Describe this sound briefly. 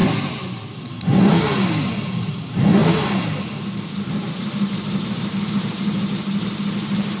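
Ferrari 365 GT 2+2's 4.4-litre carburetted V12 running on the move: a steady engine drone that rises and falls in pitch as it is revved.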